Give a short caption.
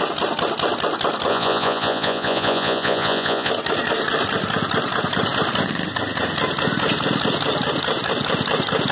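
Small antique single-cylinder stationary gas engine with twin flywheels running steadily, its firing heard as a rapid, even beat with no gaps.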